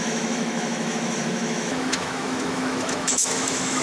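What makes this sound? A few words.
MIG welder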